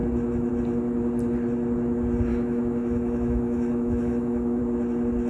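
1960s Arvin model 7414 box fan running on high: a steady electric motor hum over the rush of air from the blades. Its small motor is still slowly coming up to speed because it needs oiling.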